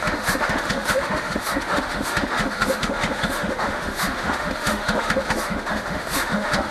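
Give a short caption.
1925 Heimdal 12 hp single-cylinder two-stroke semi-diesel (hot-bulb) engine running at a steady pace, its firing strokes beating out an even rhythm.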